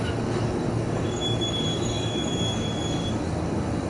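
JR East E531 series electric train rolling slowly to a stop at a station platform, with a low rumble throughout. A steady high squeal rises as it brakes, lasting about two seconds in the middle.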